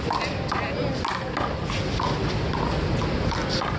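A one-wall handball rally: the rubber ball slapped by hand, smacking off the wall and bouncing on the court, giving about nine sharp slaps at uneven intervals.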